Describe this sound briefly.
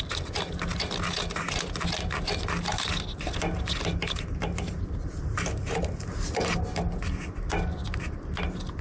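Pliers and fingers working on a skid steer's backup alarm wiring, an irregular run of small metal clicks and scrapes as the tool grips the terminal nut and knocks against the bracket. A low rumble comes and goes underneath.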